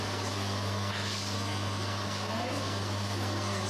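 A steady low hum with a fainter second tone above it, unchanging throughout, with faint voices murmuring over it.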